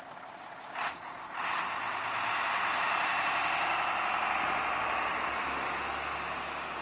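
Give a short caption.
School bus engine running steadily.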